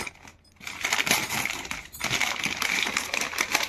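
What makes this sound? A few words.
wrapping paper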